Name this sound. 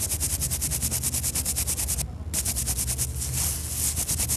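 brush scrubbing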